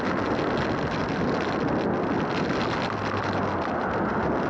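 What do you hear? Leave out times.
Wind rushing over the microphone and road noise while riding an e-bike.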